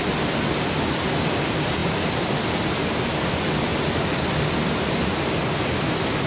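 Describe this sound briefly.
Water gushing through the open paddles of a canal lock's upper gates and churning in the lock chamber, a steady rushing sound as the lock fills.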